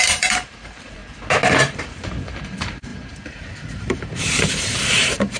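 Clear plastic insect breeding case being handled and opened: two sharp clatters of the plastic lid, the first the loudest, then a brief scraping rustle about four and a half seconds in.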